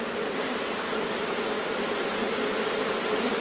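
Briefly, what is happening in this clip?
Steady buzzing hum of a large colony of Asian honey bees (Apis cerana) massed in a cluster outside their nest, thousands of bees crawling and flying at once; the colony has been disturbed and has poured out of its nest.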